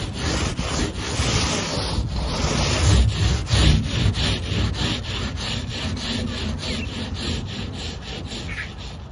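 Paint roller on an extension pole rolling floor coating back and forth over a plywood floor: a continuous rubbing sound broken by quick, repeated ticks. It stops near the end.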